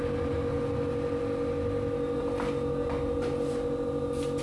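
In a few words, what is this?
electric motor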